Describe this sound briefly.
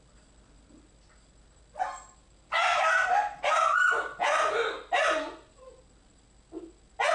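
Norwegian elkhound crying from his kennel in bursts of short yelping barks and whines, protesting at being shut in for the night. The calls come in several runs with short quiet pauses between them.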